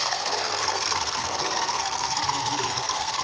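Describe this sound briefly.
The small electric drive motor and gearbox of a homemade 1/10-scale RC dump truck whirring steadily as it drives with a full load of mangoes.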